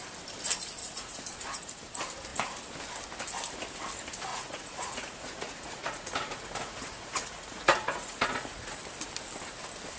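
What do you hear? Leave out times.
Footsteps on a paved pavement, people walking briskly behind a trailing dog, with irregular clicks and knocks.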